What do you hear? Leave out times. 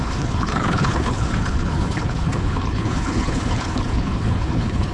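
Small boat's outboard motor idling in neutral, a steady low hum, with a couple of brief light knocks.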